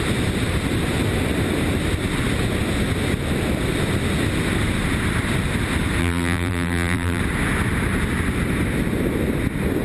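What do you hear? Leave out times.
Steady wind rush buffeting a helmet-mounted action-camera microphone at riding speed, over the low running of a Yamaha Ténéré motorcycle's engine.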